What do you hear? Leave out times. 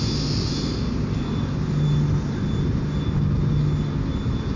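PKP Intercity electric train rolling slowly past along the platform: a steady low rumble of wheels and traction hum.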